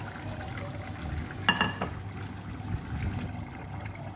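Steady hiss of an aluminium pot of water heating on a gas burner. A single sharp metallic clink rings briefly about one and a half seconds in, with a fainter one just after.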